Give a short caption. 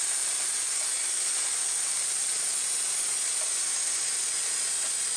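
Wood-Mizer LT15 portable bandsaw mill's band blade sawing through a white oak log, driven by its engine.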